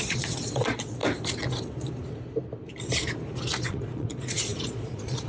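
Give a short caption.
Paper prop money and a cardstock savings card being handled: rustling and light tapping as a stack of bills is squared and the card is folded around it.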